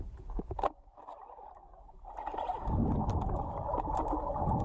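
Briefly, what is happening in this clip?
Muffled underwater rumbling and gurgling of moving water heard through an underwater camera while a diver swims and struggles with a speared pike.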